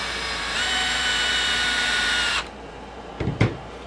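Cordless Milwaukee drill-driver motor whining as it drives a threaded part for the center brace: it runs at one pitch, steps up higher and louder about a second in, then stops sharply after about two and a half seconds. A couple of short knocks follow near the end.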